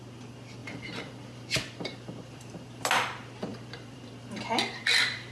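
Metal utensil clinking and scraping against a glass canning jar while home-canned chicken is dug out of it: a few sharp clinks, the loudest about two and a half seconds in.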